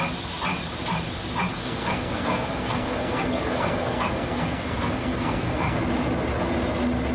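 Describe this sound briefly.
A steam train passing.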